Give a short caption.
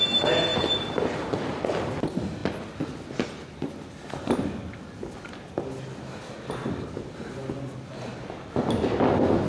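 Scattered thuds of feet and a weight plate on a rubber gym floor during a plate workout, with people talking in the background.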